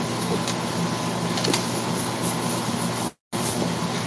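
Steady low hum of a running machine with a faint hiss, and a brief total dropout of the sound about three and a half seconds in.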